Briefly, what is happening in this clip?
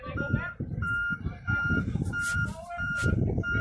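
Backhoe loader's reversing alarm beeping steadily as the machine backs up, over a loud, uneven low rumble.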